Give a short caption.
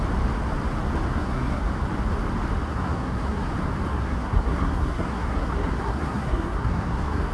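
Flowing river water rushing steadily, with a low wind rumble on the microphone.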